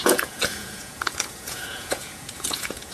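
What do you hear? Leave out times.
Soaked, wet fluffy slime being squeezed, folded and stretched in the hands, giving irregular squelches, sticky pops and clicks.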